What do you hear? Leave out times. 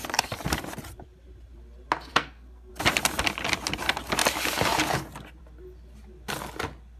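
Brown paper takeout bag rustling and crinkling in irregular bursts as food boxes, plastic cutlery and napkins are handled inside it, over a faint steady low hum.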